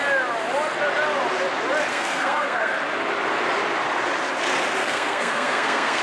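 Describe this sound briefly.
A field of dirt-track Sport Mod race cars racing, their V8 engines revving up and down in many overlapping rising and falling whines as the cars pass and go through the turns.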